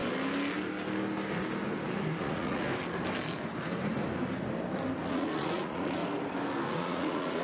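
Stadium Super Truck race engines revving hard, their pitch rising and falling again and again as the trucks accelerate and back off around the track.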